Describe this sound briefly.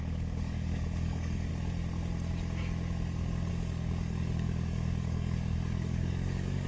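Six-wheeled off-road truck's engine running at low, steady revs as it crawls through mud.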